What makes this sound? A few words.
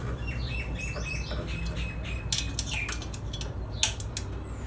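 Allen key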